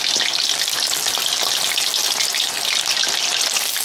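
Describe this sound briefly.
Potato-starch-coated chicken wing pieces deep-frying in hot oil.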